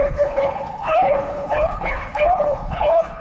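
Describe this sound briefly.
A pack of rabbit hounds baying on a rabbit's trail, in a continuous chorus of overlapping cries as they run the rabbit.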